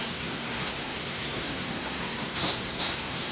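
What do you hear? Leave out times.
Pencil scratching across paper in short, light sketching strokes, coming in small clusters with pauses between.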